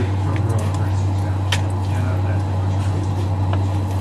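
A steady low hum, with a few faint light clicks and taps as a lemon wedge is squeezed by hand over a bowl of pho.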